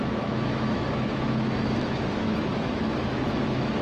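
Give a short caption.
Steady, loud rushing roar with a low hum underneath, unbroken throughout, typical of work noise in a steelworks cellar during demolition stripping.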